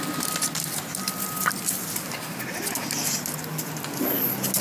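Dog claws clicking and pattering irregularly on paving stones as an adult dog and her puppy move about, with a few sharper ticks among them.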